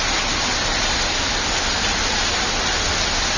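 A steady, even hiss with a low rumble underneath.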